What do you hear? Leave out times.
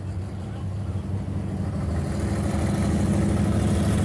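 Drag-racing cars, a turbocharged, methanol-injected Mustang Cobra V8 among them, launching and accelerating hard down the strip, the engine pitch climbing and falling back several times through the gears.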